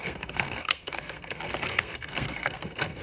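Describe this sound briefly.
Cardboard and plastic packaging of a Pokémon card collection box being handled by hand: continuous rustling and scraping with many small clicks and taps.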